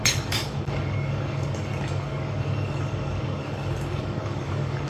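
A metal ladle knocks twice, sharply, against the aluminium kadhai near the start. Then a steady low hum runs on under faint liquid sounds from the dal cooking in the pan.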